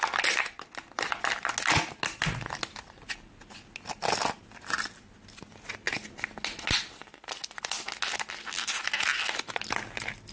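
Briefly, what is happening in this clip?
Kinder Surprise egg foil and plastic wrappers crinkling and tearing as they are peeled and unwrapped by hand, in repeated bursts, with a few sharp clicks.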